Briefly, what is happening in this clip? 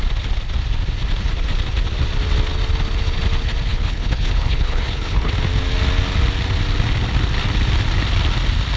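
Riding on a BMW R1200R's boxer-twin engine with an Akrapovic titanium exhaust, mostly buried under heavy wind rumble on the microphone.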